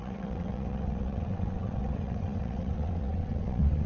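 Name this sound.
engine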